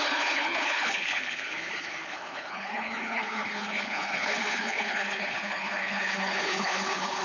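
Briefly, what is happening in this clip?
Radio-controlled offshore speedboat running at speed across the water.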